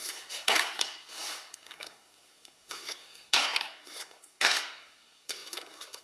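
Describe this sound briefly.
Small metal SFP fiber-optic transceiver modules being pulled from their cages and dropped onto a circuit board, giving a run of sharp metallic clacks and clinks at irregular intervals.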